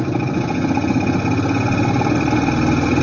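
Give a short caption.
Navy air supply unit's third-horsepower single-phase electric motor driving the diaphragm pump's crankshaft, running with a steady mechanical knock.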